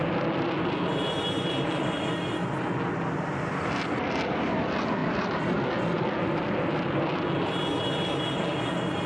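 Jet engines of a nine-aircraft formation of BAE Hawk trainers passing overhead: a loud, steady roar.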